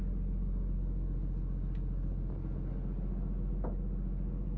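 Fishing trawler's diesel engine running with a steady low drone.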